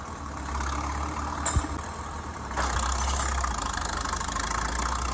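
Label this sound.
bulldozer engine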